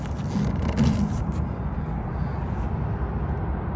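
Steady low rumble of a motor vehicle running nearby, with faint metal scraping and handling noises in the first second and a half as a threaded pipe is twisted by hand into a fitting.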